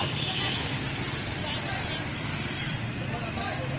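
Busy street ambience: steady traffic noise with voices in the background, and one short click right at the start.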